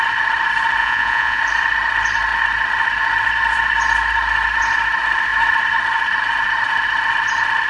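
Thermomix TM6 kitchen machine running its thickening program, heating and slowly stirring a custard mix at 100 °C: a steady motor hum with a constant high tone.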